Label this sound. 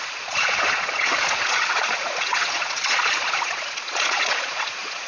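kayak paddle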